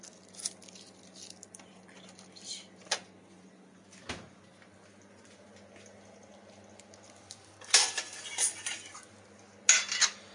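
Steel kitchen utensils (pots, a lid, spoons) clinking and clattering: a few single clicks and knocks, then two short bursts of clatter about two thirds of the way through, over a steady low hum.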